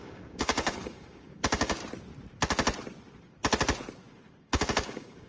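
LMT MRP external-piston rifle with a 14.5-inch barrel firing unsuppressed on full auto in short bursts of about four shots, roughly one burst every second, the report trailing off between bursts.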